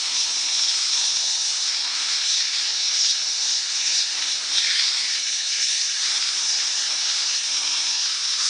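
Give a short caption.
Dry-ice blasting lance blowing compressed air and dry-ice pellets onto a metal car A/C compressor casing to strip the dirt off. It makes a loud, steady hiss with a constant hum underneath.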